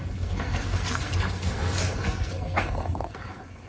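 A short animal call about three seconds in.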